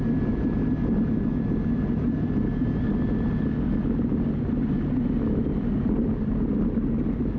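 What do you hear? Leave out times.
Yamaha Viking side-by-side's single-cylinder engine running steadily under way. The drive noise is loud and even, with a faint high whine over it in places.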